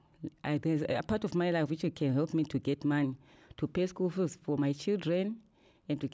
Tusimpe Pastoral Centre, Binga, Zimbabwe - where i come from...
….you are joining us during a workshop for audio documentation with the women of Zubo Trust in a round hut-shaped conference room at Tusimpe… quite at the beginning we explored the power of detailed description; how can we take our listeners with us to a place they might not know… here Lucia Munenge, Zubo’s community-based facilitator for Sikalenge gives it a try in her first recording...